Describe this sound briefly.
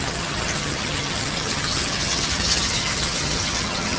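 Outdoor street ambience.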